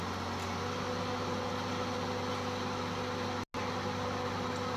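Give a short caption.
Tata Hitachi crawler excavator's diesel engine running steadily under hydraulic load, its tone shifting a few times as the boom and tracks work, with a few brief metallic knocks.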